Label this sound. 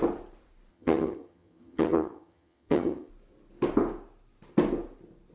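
footsteps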